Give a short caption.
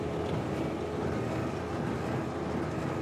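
John Deere 1025R subcompact tractor's three-cylinder diesel engine running steadily while driving a John Deere 327 small square baler through its PTO, the baler picking up and packing a windrow of hay.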